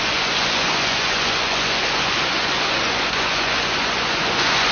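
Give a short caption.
Steady hiss of falling rain.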